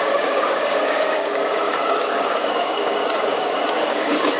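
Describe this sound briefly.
Alstom X'Trapolis 100 electric train heard from inside a carriage as it pulls away and gathers speed.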